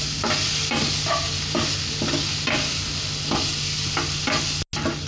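Chopped onion sizzling as it sautés in hot oil and spices in a frying pan, stirred with a spatula that knocks and scrapes against the pan about twice a second.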